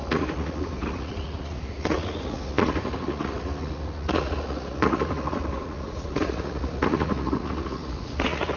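Handball (frontón a mano) rally: a ball struck by a bare hand and cracking off the concrete front wall, with sharp smacks coming in pairs about every one to two seconds.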